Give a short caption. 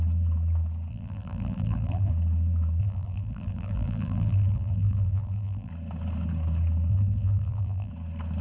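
Gentle Annie top-loading washing machine running mid-cycle, heard from inside the tub.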